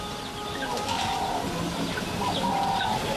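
Outdoor bird calls: held cooing notes, like a dove's, and short high chirps from small birds, over a low background hiss.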